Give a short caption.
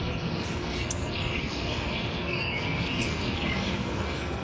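Outdoor ambience of small birds chirping over a steady background hiss.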